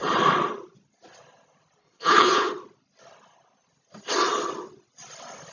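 A man blowing up a large latex weather balloon by mouth: three heavy, strained breaths about two seconds apart, with quieter breaths between them.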